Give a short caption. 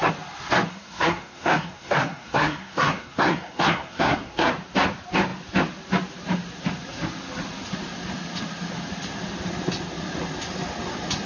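Ex-GWR 4-6-0 steam locomotive chuffing.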